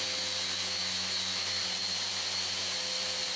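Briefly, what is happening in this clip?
Eccentric sander with an 80-grit disc running in continuous-rotation mode, stripping paint to bare metal on a car's steel fender, with its dust extractor drawing through the hose. A steady hiss with a high whine over it, unbroken throughout.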